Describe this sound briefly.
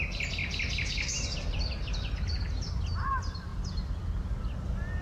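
Several songbirds singing and calling over one another.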